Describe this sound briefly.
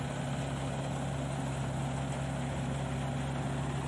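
Engines of a tracked rice combine harvester and its tracked carrier running steadily.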